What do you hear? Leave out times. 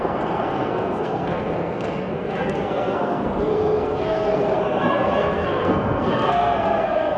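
Arena crowd shouting and calling out during a kickboxing bout, many voices overlapping without a break, with occasional thuds from the fighters in the ring.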